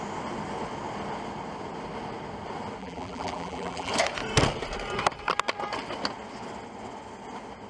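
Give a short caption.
Steady road and engine noise of a moving car, picked up by a dashcam.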